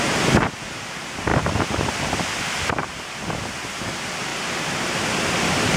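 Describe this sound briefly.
Strong storm wind gusting through trees and buffeting the microphone, a rushing noise that swells and falls away in surges, dropping off sharply several times.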